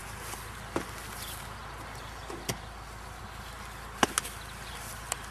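Burning manuka wood on a hangi fire popping now and then, with about five sharp snaps over a steady low rumble.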